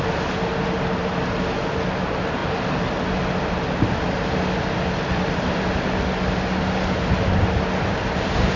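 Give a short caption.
Small ferry boat's inboard engine running steadily as the boat comes in, a low even hum over wind noise on the microphone.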